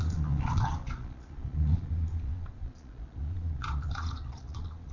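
Thin, hot wheat-flour raab poured from a steel ladle into a ceramic bowl: soft wet splashing and dripping, with a few light clicks of the ladle, over a low steady hum.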